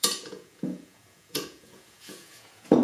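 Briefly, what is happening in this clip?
Metal clinks and clicks as the cast-iron parts of an antique American Scale Company No. 204 woodworking vise are taken apart with a small socket ratchet and handled on a wooden workbench.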